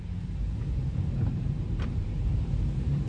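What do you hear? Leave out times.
Car driving on a rain-wet road: a steady low rumble of engine and tyres, with many short sharp ticks scattered throughout.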